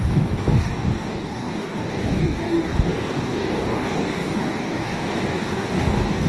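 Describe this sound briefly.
Hurricane-force wind with heavy rain: a steady rushing noise.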